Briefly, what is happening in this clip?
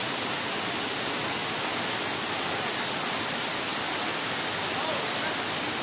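Waterfall pouring onto rocks: a steady, full rush of falling water.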